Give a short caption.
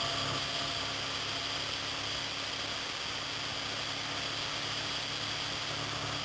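Motorcycle engine running steadily at highway cruising speed.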